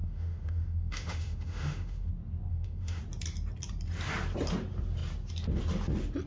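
Utility knife scoring a vinyl floor plank: several short scraping strokes of the blade drawn along marked cut lines. Two low thumps come about five and a half seconds in as the plank is handled.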